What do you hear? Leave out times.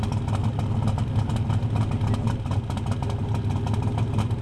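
A street drag car's engine running loud and steady for most of the time.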